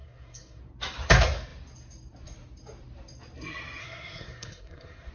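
Carpet power stretcher being handled: one loud, sharp clack about a second in, then about a second of rustling and scraping.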